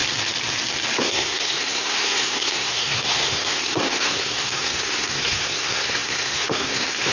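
Brussels sprouts, apple and bacon sizzling in a nonstick frying pan while a utensil stirs them. A few sharp clicks come from the utensil knocking the pan.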